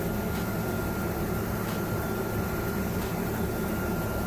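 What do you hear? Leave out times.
New Holland CR8.90 combine harvester running steadily at work cutting wheat, a deep, even machine drone with a faint high whine that comes and goes.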